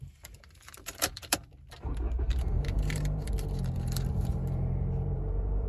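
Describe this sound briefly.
Keys jingling and clicking as the flip key of a 2022 Toyota Corolla is worked into the ignition.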